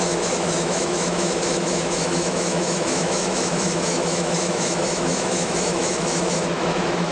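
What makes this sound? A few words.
spray gun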